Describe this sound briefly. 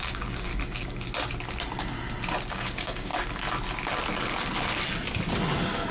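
Handling noises of cards and rigid plastic top loaders: a run of light rustles and clicks.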